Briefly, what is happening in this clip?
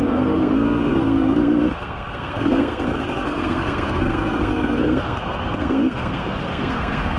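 300 cc two-stroke enduro motorcycle engine, heard from on the bike. The throttle rolls on and off repeatedly, so the engine note rises and falls, with short drops as the throttle is shut.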